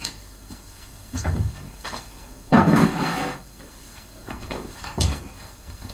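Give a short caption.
Kitchen prep handling sounds: a frying pan on a glass induction hob, chopped onion going into the pan, and utensils and a cutting board being handled.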